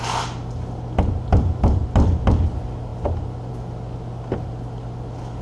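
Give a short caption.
Two quick runs of sharp knocks, six or seven strikes each.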